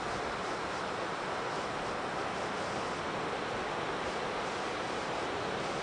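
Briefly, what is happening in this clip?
Ocean surf: waves breaking in a steady, even wash of noise.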